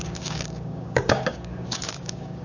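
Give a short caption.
Foil wrapper of a Leaf Certified Materials football card pack crinkling and rustling as it is handled, in several short bursts.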